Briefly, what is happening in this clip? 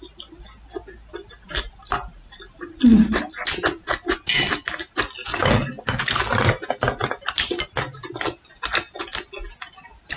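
Chopsticks and a spoon clicking and scraping against a plate while picking apart a steamed fish, mixed with chewing and mouth sounds. The clicks come in irregular runs.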